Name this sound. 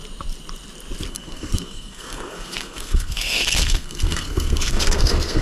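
rustling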